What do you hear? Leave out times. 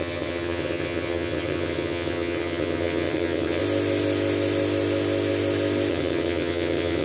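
Diode laser engraver with air assist running a cut: a steady hum and buzz from its fan, motors and air pumps, over an even airy hiss.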